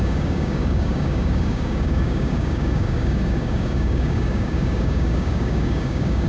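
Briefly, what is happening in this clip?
Helicopter in flight, heard from inside the cabin: a steady, loud engine and rotor drone with a faint high whine over it.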